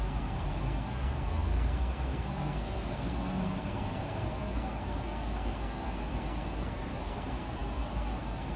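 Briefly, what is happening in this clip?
Steady low rumble of a car's engine and tyres heard from inside the cabin while driving in traffic.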